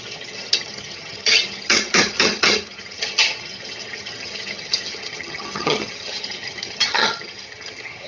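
A spatula stirring and scraping polao rice in a metal pan: a run of scrapes and knocks in the first three seconds and two more near 6 and 7 seconds. Under them runs a steady sizzle of the rice simmering in its liquid.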